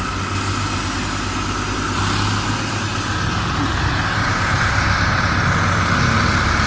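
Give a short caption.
Engines of the tandem asphalt road rollers running with a steady low drone.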